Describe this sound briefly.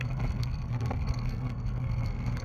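Wind buffeting and road rumble on a camera mounted on a racing bicycle ridden at speed: a loud, steady, low rushing noise.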